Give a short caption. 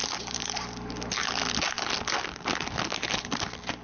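Foil wrapper of a Bowman Chrome trading-card pack being torn open and crumpled by hand.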